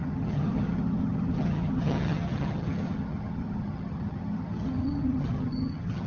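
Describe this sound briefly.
Enviro 200 single-deck bus running under way, heard from inside the saloon: engine and drivetrain noise carrying a steady humming tone, the unusual sound this bus makes when accelerating.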